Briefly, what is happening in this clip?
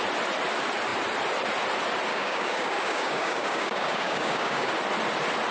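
Steady rush of flowing stream water.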